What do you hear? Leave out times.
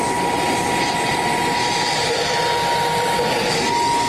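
Sapphire-5 gas-turbine auxiliary power unit running on bottled gas: a steady high whine over the dense rush and rumble of combustion.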